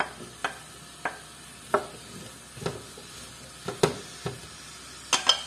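Wooden spoon knocking and scraping against a stainless steel frying pan as sliced onions are stirred into hot oil: a dozen or so short irregular taps over a faint sizzle, with two sharper clicks close together near the end.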